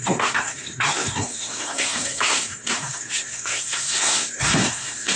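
Heavy 50 kg woven sacks being dragged across and lifted off a pickup truck's bed: rustling and scraping with scattered knocks, and a louder scrape about four and a half seconds in.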